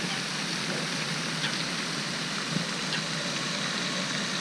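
Steady outdoor background hiss with a few faint ticks.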